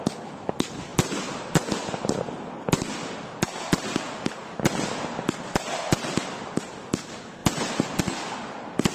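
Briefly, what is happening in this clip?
Fireworks going off in quick succession.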